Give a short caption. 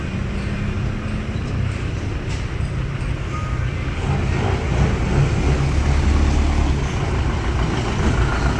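Road vehicles passing on a dirt road.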